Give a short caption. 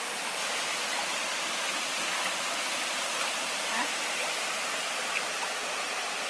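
Steady rushing of a waterfall and stream, an even hiss of falling and flowing water.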